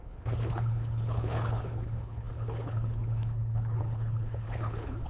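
Creek water running and lapping, with a steady low hum underneath that starts about half a second in.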